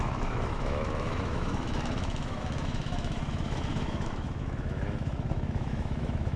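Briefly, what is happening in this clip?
Dirt bike engine running continuously at low trail speed, its pitch rising and falling as the throttle is worked over rough ground.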